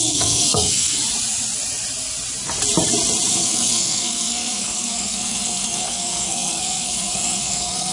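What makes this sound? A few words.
faucet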